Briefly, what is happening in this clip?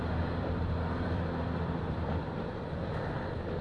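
KiHa 40 diesel railcar pulling away under power.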